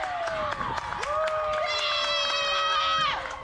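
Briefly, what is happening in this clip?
Children cheering and shouting in long, held yells, several voices overlapping, with scattered claps.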